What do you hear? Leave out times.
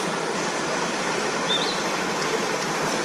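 Shallow creek water running steadily over rocks.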